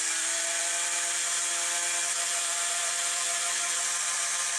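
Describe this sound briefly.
Jet-surfboard electric motor running on the bench, spinning the jet unit's drive shaft through a plum coupler: a steady high-pitched whine with hiss.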